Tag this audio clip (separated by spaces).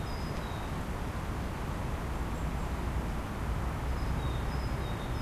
ambience ambient background-sound birds branches calm forrest leaves recording sound sounds soundscape